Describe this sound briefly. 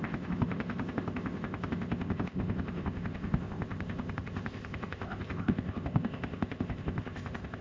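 Helicopter rotor chopping rapidly over a low, steady engine drone, starting abruptly and holding an even level.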